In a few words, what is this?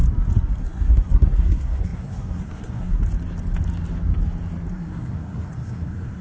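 footsteps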